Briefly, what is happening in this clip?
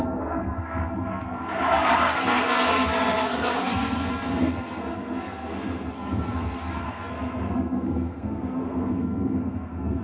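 Harrier jump jet's Rolls-Royce Pegasus turbofan heard in flight overhead.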